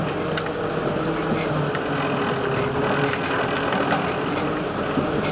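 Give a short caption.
Land Rover Series 2a short-wheelbase's 2.25-litre four-cylinder petrol engine running at low revs, its note rising and falling, heard from inside the cab. Frequent rattles and knocks from the body as it crawls over rough ground.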